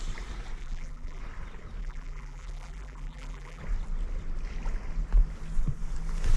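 Wind rumbling on the microphone, growing stronger about three and a half seconds in, over a faint hiss of a shallow stream, with a few small knocks.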